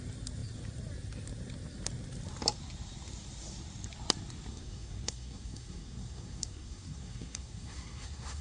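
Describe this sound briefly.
Open wood fire crackling, with scattered, irregular sharp pops.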